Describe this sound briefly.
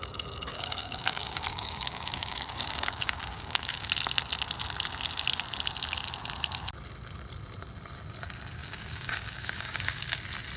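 Eggs frying in oil inside hollowed green tomatoes in a cast-iron pot: steady sizzling with frequent sharp spitting crackles.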